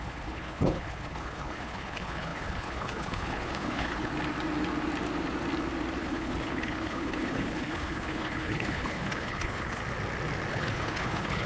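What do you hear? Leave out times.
Model coal train rolling past on layout track.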